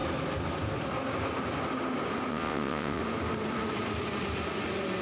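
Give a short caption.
Kharkiv Metro train of Soviet-built 81-717/714 cars running in along the platform and slowing, a loud steady rumble of wheels and motors with a whine that falls in pitch as it decelerates.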